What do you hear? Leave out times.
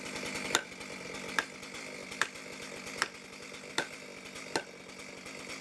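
Two-stroke chainsaw running fast.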